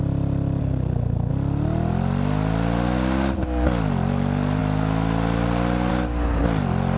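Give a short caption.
Audi RS4 Convertible's 4.2-litre V8 heard through its exhaust, right at the tailpipe while driving. It revs up through the gears with the pitch dropping sharply at each upshift.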